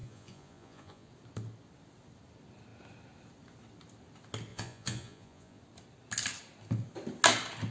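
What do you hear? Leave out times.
Irregular clicks and taps of hand tools and a small circuit board being handled on a wooden workbench.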